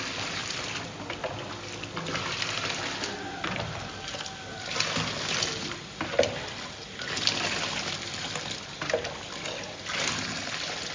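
Water scooped with a plastic dipper and poured over a whole raw duck into a large metal basin, in repeated pours and splashes, with a couple of short knocks about six and nine seconds in.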